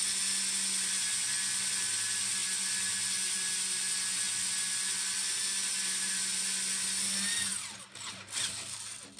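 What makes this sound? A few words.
drill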